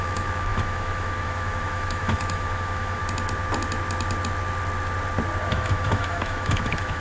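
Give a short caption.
Computer keyboard typing in two short bursts.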